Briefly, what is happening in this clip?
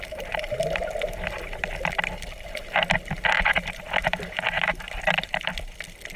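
Sound of the water heard by a camera held underwater on a coral reef.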